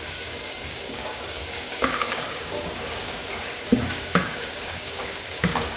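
Steady sizzling of a pan of aviyal vegetables cooking on the stove. From about two seconds in come four sharp knocks as a plastic plate is tapped against the pan's rim to tip in crushed coconut.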